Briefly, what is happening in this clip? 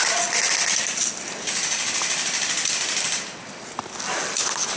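Airsoft electric rifle firing rapid full-auto bursts.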